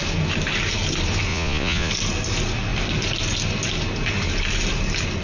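Fish pieces being mixed by hand with wet spice paste, onion and oil in a steel bowl: irregular wet squelches and small clicks throughout.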